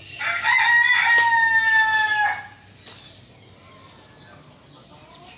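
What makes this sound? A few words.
rooster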